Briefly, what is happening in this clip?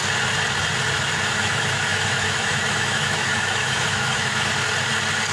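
Wood lathe motor running steadily while a hand-held turning chisel cuts a spinning wooden spindle, a hiss of cutting that comes and goes as the tool is worked along the wood.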